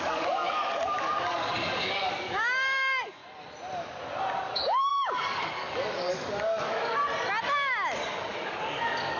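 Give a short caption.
Basketball game sounds in a large gym: the ball bouncing on the hardwood court and voices calling out across the hall.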